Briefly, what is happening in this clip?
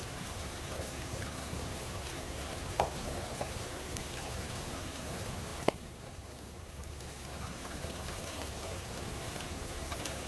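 Steady flowing-water noise, like a small stream or trickle.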